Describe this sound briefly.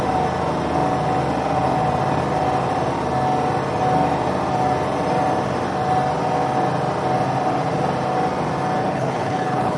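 Steady city background noise of distant road traffic with a constant hum, unchanging throughout.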